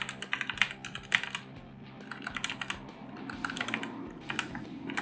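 Typing on a computer keyboard: quick, irregular runs of key clicks, with a short pause about two seconds in.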